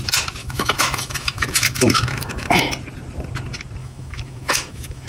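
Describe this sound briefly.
A headlight and a stamped chrome headlight bezel being handled and screwed together with a screwdriver: scattered, irregular small clicks, taps and scrapes of metal parts and screws. The bezel's screw tabs are really tight.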